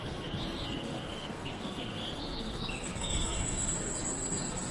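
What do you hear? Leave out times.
Birds chirping and calling now and then over a steady rushing background noise.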